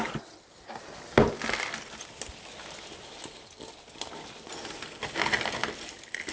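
Handling noises as a plant is worked out of its black plastic nursery pot: irregular rustling of leaves and pot, with one sharp knock about a second in.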